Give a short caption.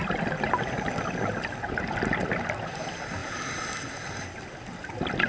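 Scuba diver breathing through a regulator, heard underwater.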